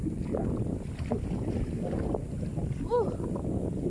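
Wind buffeting the microphone with a steady, rough low rumble, on a windy seashore. A short voiced "uh" comes near the end.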